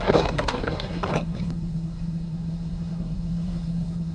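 Clattering and rustling handling noise for about the first second and a half, over the steady low hum of an idling vehicle engine.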